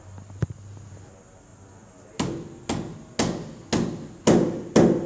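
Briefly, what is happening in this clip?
A single sharp click.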